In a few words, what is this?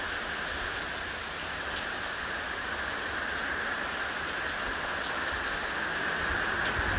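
rain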